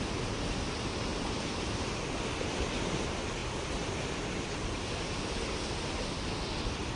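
Steady rush of the flooded Ganga's fast, forceful current churning past the ghat.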